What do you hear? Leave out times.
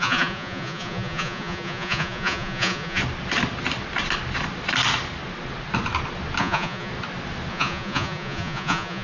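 Screwdriver backing out the visor screws on an O'Neal Sierra II helmet: irregular small clicks and ticks of the tool and screws against the plastic shell and visor.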